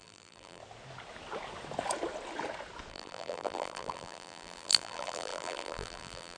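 Creek water splashing and gurgling close by, growing louder about half a second in, with one sharp click about four and a half seconds in.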